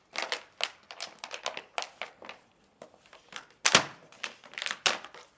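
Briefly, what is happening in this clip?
Empty plastic drink bottle crackling, crunching and thunking in bursts as an American Bulldog puppy bites and paws at it.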